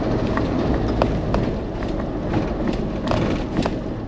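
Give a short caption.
Mahindra Thar running along a rough road: a steady engine and road noise.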